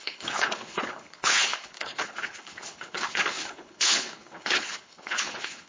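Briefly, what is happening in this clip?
Ontario Utilitac II folding knife's AUS-8 steel tanto blade slicing through a sheet of paper.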